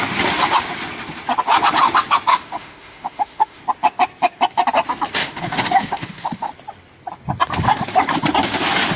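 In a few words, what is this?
rooster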